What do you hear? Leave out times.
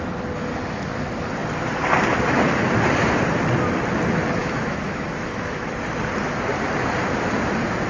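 Speedrunner III fast ferry passing close by as it comes in: a steady engine hum under the rush of churning water.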